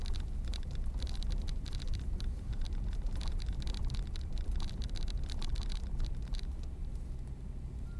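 Car heard from inside the cabin while driving on a snow-covered road: a steady low engine and road rumble, with scattered faint clicks above it.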